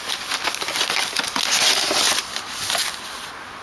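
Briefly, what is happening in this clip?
Cardboard phone box and its plastic wrapping being handled and opened.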